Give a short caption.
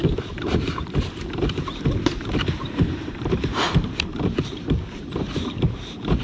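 A fishing kayak moving and turning on the water: water lapping against the plastic hull and irregular knocks and rattles of gear aboard.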